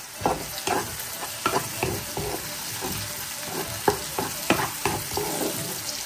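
Sliced onions and masala paste frying with a steady sizzle in a non-stick frying pan, stirred with a spatula that scrapes and taps against the pan at irregular moments.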